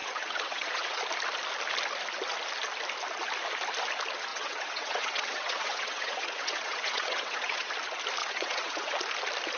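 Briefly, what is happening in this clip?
Shallow stream running over rocks in a riffle: a steady rush of water with many small splashes and trickles throughout.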